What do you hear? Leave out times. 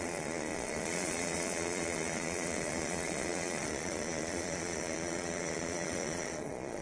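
Steady jet aircraft noise in flight, heard from aboard the filming aircraft: an even, constant rushing sound.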